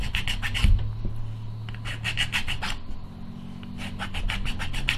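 Hobby file rasping back and forth across a hard plastic RC car part, filing glued-in plastic sprue plugs flush where stripped screw threads were repaired. Quick strokes, about five a second, come in three runs with short pauses between them.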